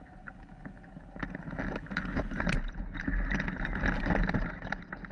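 Airflow rushing and buffeting over the microphone of a glider on a fast landing approach, with irregular knocks and rattles. It grows louder from about two seconds in.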